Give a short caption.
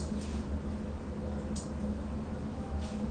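Utensils and dishes clinking and scraping now and then over a steady low hum, the working sounds of steak being cut and served.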